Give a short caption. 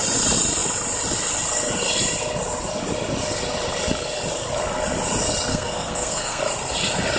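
Eurocopter EC135 P2+ twin-turbine helicopter running on the ground.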